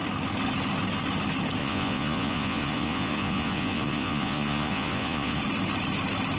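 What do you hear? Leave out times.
Diesel engines of a Sonalika tractor stuck in mud and a JCB 3DX backhoe loader pushing it, both working under load.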